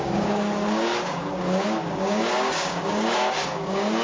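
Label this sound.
car engine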